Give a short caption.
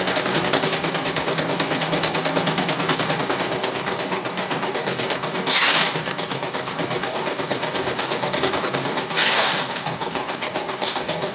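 CNY E900 computerised embroidery machine stitching a design.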